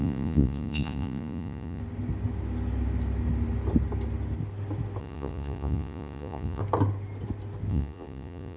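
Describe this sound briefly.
Metal parts of a car alternator clinking and knocking as it is dismantled by hand on a workbench, opened up to find what is faulty. Scattered sharp taps sound at irregular intervals over a steady low hum.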